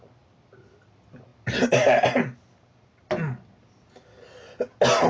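A man coughing and clearing his throat just after taking a sip of drink. There are three loud coughs, the first about one and a half seconds in and the loudest.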